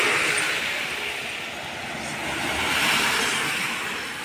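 Trucks passing by on a road, their tyre and engine noise swelling and fading twice, about three seconds apart.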